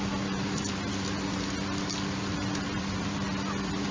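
Steady roar of a high-flame gas wok burner and a large kitchen fan, with a constant low hum, while a metal spatula scrapes and clinks against the wok during stir-frying.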